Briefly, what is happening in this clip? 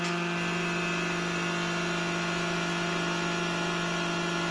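Mortar cube vibration machine running: an electric motor belt-drives the vibrating table, shaking the mortar-filled cube mould to compact it and drive out air bubbles.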